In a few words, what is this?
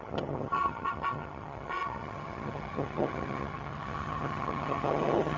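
pickup truck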